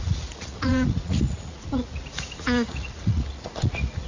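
Alpaca humming over her newborn cria: three short hums about a second apart, the middle one fainter. This is the soft contact hum a mother alpaca makes to her new baby.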